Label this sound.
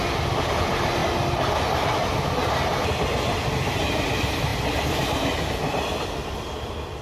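train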